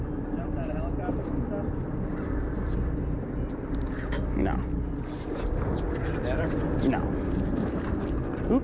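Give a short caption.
A boat's engine running steadily, with muffled voices in the background.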